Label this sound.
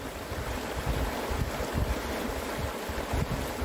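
river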